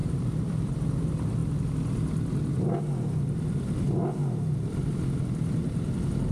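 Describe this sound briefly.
Sport-bike engines idling steadily at a standstill, led by the Kawasaki ZX-6R's inline-four under the camera.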